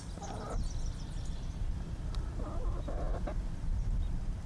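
Chickens clucking as they feed on wheat grass: a few short clucks about half a second in and again around two and a half seconds in, over a steady low rumble.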